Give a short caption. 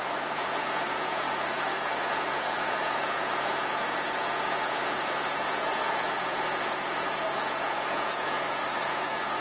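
A small-vial washing and drying machine running, a steady whir of motors and fans with a few faint steady tones and no change in pace.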